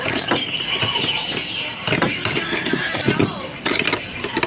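Plastic dollhouse toys being handled: a doll and toy kitchen pieces clicking and tapping against each other in scattered sharp knocks, with a quick cluster of clicks about three and a half seconds in.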